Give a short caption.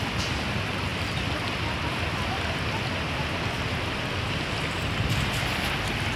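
Steady rush of fast-flowing floodwater.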